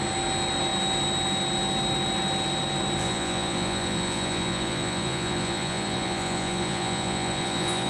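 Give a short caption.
Tablet and capsule inspection machine running with its dust extraction unit: a steady rushing hum with several steady whining tones held through, and a few faint ticks.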